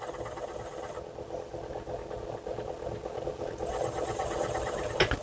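Small wood lathe running at low speed, a steady hum, with a short click near the end.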